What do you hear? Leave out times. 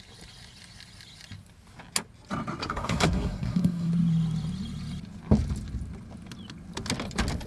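Handling noise aboard a small fishing boat.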